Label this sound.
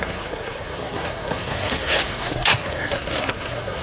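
shovel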